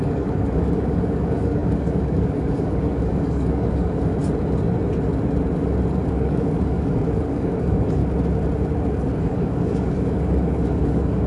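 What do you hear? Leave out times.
Airbus A319 cabin noise in flight: a steady low rumble of jet engines and airflow over the fuselage.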